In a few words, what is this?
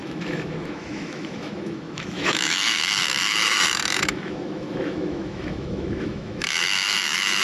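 fishing reel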